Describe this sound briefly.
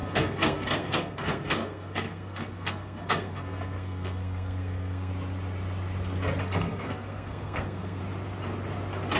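Cat 345CL excavator's diesel engine idling steadily. Clusters of sharp clicks and knocks sound over it several times.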